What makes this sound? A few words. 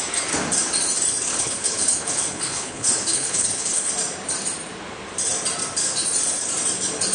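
kinetic sculpture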